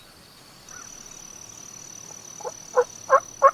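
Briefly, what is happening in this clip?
A turkey yelping.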